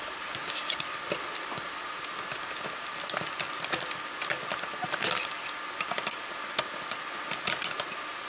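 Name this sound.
diecast model car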